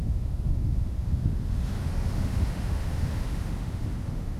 Lagoinha do Leste, Florianópolis, Santa Catarina, Brazil - Lagoinha do Leste beach sound
The sound of the Lagoinha do Leste beach before the rain drops.
recorded with a ZOOM H1